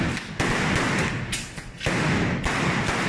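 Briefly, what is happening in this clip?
A batteria of firecrackers laid along the ground going off in a rapid, dense string of loud bangs.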